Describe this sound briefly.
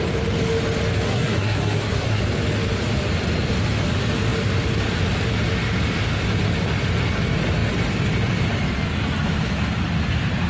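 Steady low outdoor rumble.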